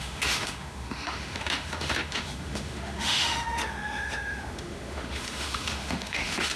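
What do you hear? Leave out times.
Handling noise from a phone held against the body: rustling and brushing of clothing and skin over the microphone.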